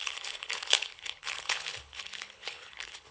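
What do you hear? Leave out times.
Plastic bag wrapping crinkling and rustling in irregular bursts as a turntable platter is unwrapped, with some sharper tearing sounds.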